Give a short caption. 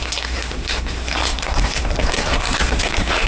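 Paper bags being crinkled and crumpled in a dense, continuous crackle.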